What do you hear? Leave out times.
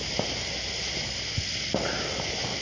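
Firecrackers popping at irregular intervals, a dozen or so sharp cracks.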